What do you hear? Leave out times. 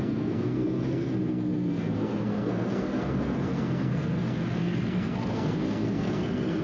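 Small four-stroke engine of a mini shifter ATV racing flat out.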